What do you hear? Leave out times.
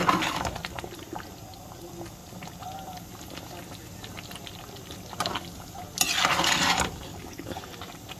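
A metal utensil clinking and scraping in a pot of spaghetti in creamy sauce as it is stirred, over a steady low bubbling.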